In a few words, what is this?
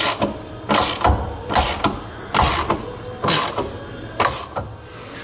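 ratchet wrench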